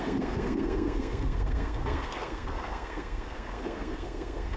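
Wind rumbling on the microphone, rising and falling, over the wash of the sea against the sea wall below.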